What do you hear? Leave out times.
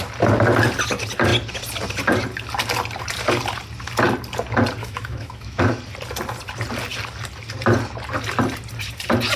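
Green rubber-gloved hands scrubbing a clear tumbler with a sponge in a sudsy stainless-steel sink: irregular rubbing of sponge and glove on the tumbler with sloshing of soapy water.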